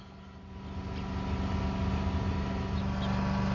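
A motor vehicle's engine running with a steady low hum, growing louder about half a second in.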